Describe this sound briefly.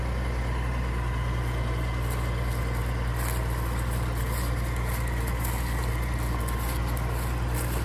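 Heavy diesel tractor engine idling steadily at an unchanging pitch.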